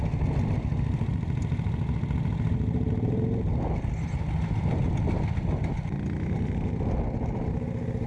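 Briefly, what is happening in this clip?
Motorcycle engines running, with road noise and wind on the microphone.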